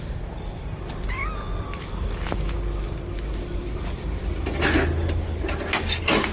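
A kitten giving a short, faint meow about one and a half seconds in, then two sharp clicks close together near the end.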